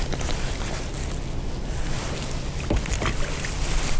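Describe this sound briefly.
Water lapping and sloshing around a wading angler, under a steady low rumble of wind on the microphone.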